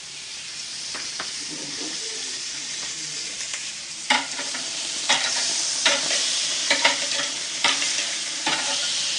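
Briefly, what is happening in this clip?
Steaks sizzling on a hot gas-grill grate, with scattered clicks and knocks.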